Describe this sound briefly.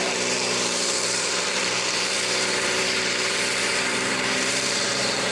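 Diesel engines of farm tractors at full load pulling a weight-transfer sled. One engine holds a steady, loud drone.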